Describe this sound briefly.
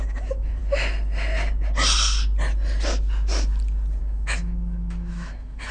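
A girl crying: shaky sobbing breaths, gasps and sniffs that fade away.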